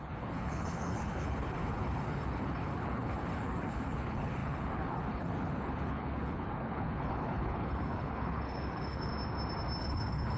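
Steady rushing outdoor background noise over a city at night, like distant traffic hum, strongest in the low end, with no distinct thunderclap.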